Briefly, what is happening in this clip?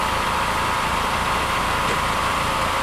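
Railway level crossing warning signal sounding steadily while the barrier arms lower, over the low rumble of a car's engine idling at the crossing.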